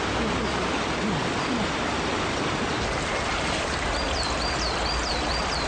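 A stream running steadily over rocks, a constant rushing hiss. About four seconds in, a small bird sings a quick run of about six high notes.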